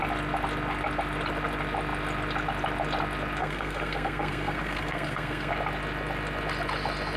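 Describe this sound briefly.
Aquarium water trickling and bubbling, with scattered small drips and pops over a steady low hum.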